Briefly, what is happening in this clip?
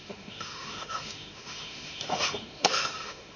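A metal spatula scrapes and taps on a flat iron frying pan as fried slices are lifted out, with a couple of sharp clicks. Intermittent bird calls, like a hen clucking, sound in short bursts in the background.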